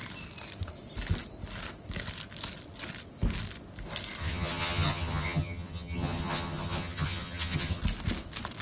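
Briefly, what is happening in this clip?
Wet papier-mâché pulp of newspaper, sawdust, wall filler and PVA glue being stirred and pressed in a bowl with a spatula and plastic-gloved hands: faint, irregular rustling and scraping strokes.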